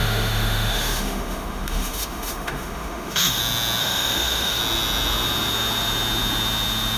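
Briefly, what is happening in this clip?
Cartridge tattoo machine running while lining skin, a steady electric buzzing hum.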